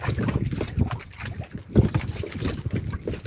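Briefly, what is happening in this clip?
Waves lapping and slapping against the hull of a small outrigger fishing boat drifting on choppy sea, with gusts of wind on the microphone.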